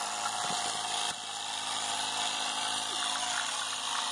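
Firestone 12-volt portable tire inflator's small electric compressor running steadily with a constant low hum, pumping air into a low car tire at about 15 PSI.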